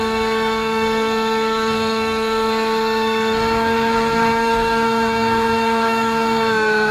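Bixler RC foam plane's electric motor and pusher propeller whining steadily at cruise throttle over a rush of wind. The pitch rises slightly mid-way, then steps down about six and a half seconds in as the throttle is eased back.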